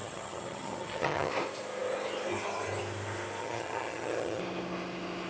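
Steady hum of the band sawmill's machinery running, with a few wooden knocks and scrapes about half a second in as freshly sawn walnut boards are pulled back off the log.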